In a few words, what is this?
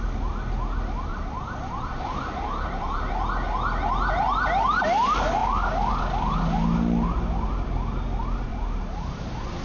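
siren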